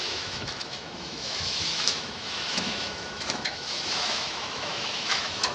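Rakes and shovels scraping and dragging through wet concrete, with a few sharp knocks of the tools, over a steady hiss.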